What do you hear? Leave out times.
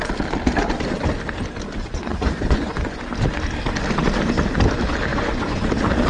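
Enduro mountain bike riding fast down a rough dirt trail: tyres rumbling over rocks and roots, with frequent knocks and rattles from the bike over the bumps.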